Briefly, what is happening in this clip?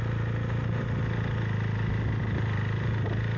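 Husqvarna Svartpilen 401 single-cylinder motorcycle engine running steadily while under way.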